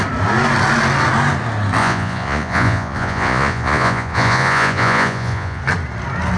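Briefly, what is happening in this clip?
Monster truck engine revving hard again and again, its pitch repeatedly climbing and dropping back.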